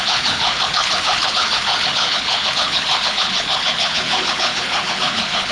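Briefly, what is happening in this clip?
Model steam locomotive of class 01 running on a model railway layout.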